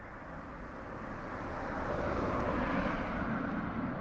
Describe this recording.
one minute for this corner: Za tremi ribniki and Terčeva ulica